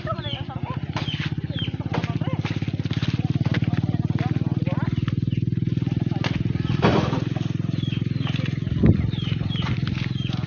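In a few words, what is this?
truck engine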